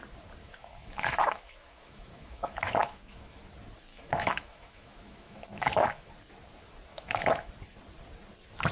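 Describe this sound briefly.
Close-miked eating: chewing and biting a mouthful of bibimbap and kimchi soft tofu stew.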